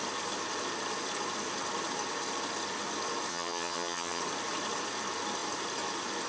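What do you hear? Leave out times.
Hoover Optima OPH714D washing machine in its pre-wash.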